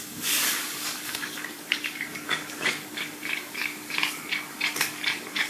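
Cat crunching a piece of dry kibble: a quick run of small crisp crunches, with a brief squeaky pitched sound near the end.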